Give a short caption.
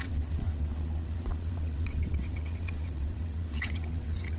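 Light clicks and faint squeaks of a plastic detergent bottle and its cap being handled and fitted, over a steady low hum.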